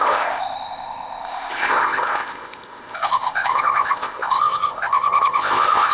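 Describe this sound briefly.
A flock of flamingos honking: short nasal calls repeated in quick clusters, with a few water splashes among them.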